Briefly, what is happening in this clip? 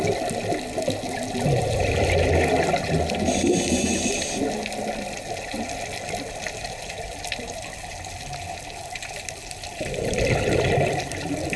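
Scuba diver breathing through a regulator, heard underwater.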